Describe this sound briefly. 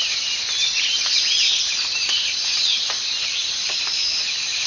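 Forest ambience.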